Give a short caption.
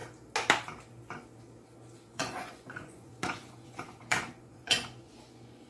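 A metal spoon knocking and scraping against a frying pan and a plastic bowl as gravy is spooned in and the food is stirred, in irregular clinks over a steady low hum.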